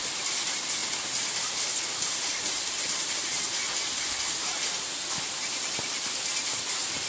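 Waterfall pouring into a partly frozen pool, a steady rushing hiss with no let-up.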